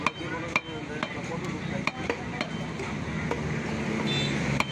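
Large curved butcher's knife cutting beef on a wooden log chopping block: a run of sharp, irregularly spaced knocks as the blade strikes the wood.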